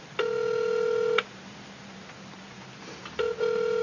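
Telephone ringback tone from a mobile phone's earpiece, picked up by the studio microphone: a steady one-second tone, heard twice about two seconds apart. It is the sign that the dialled phone is ringing and has not yet been answered.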